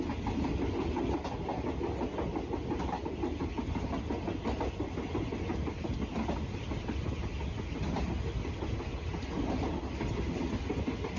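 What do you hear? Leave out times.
Passenger train carriage rolling along the track, heard from inside at the open rear door of the last car: a steady rumble of wheels on rail with frequent irregular clicks and clatter from the rail joints. The train is climbing a grade up the pass.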